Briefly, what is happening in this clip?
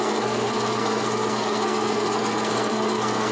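8mm film projector running with a steady mechanical whir.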